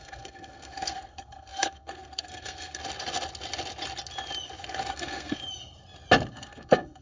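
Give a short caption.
Hand tools and bolts clinking, scraping and knocking on metal while the smog pump pulley is being fitted.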